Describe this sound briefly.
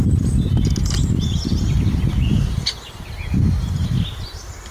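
Great spotted woodpecker hammering an almond wedged in a bark crevice to crack its shell.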